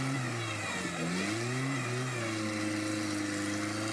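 Off-road 4x4's engine revving under load: the revs are held high, drop briefly about a second in, climb again and then hold steady.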